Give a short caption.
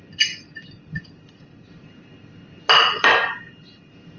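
Glass bowls clinking.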